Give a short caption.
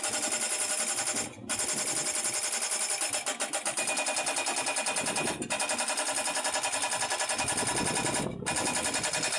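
Hydraulic breaker on a Kubota U50 mini excavator hammering on concrete piles, a rapid rattle of blows in long runs.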